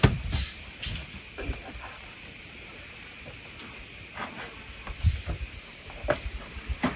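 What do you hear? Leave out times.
Heavy wooden planks knocking and thudding as they are laid and shifted on a log frame: a scattered run of short knocks.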